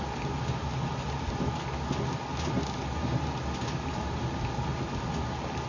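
Hand-worked bat-rolling machine turning a 2024 Marucci CATX Vanta alloy bat between its rollers, with scattered light clicks over a steady low hum.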